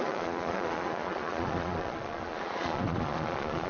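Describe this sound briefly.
Sea waves breaking and washing over a rocky shore in a steady rush, with wind gusting on the microphone now and then.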